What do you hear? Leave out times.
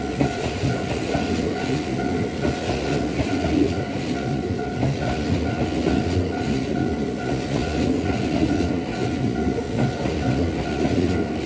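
Kintetsu 1026 series electric train passing close by: a dense rumble with the clickety-clack of wheels over the rail joints. Over it, the level crossing's warning bell rings in a steady, even pulse.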